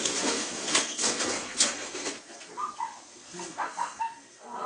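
Nylon sleeping bags rustling and swishing, with knocks, as bodies wrapped in them scuffle and tumble onto the floor. After about two and a half seconds the rustling dies down and short high-pitched vocal cries take over.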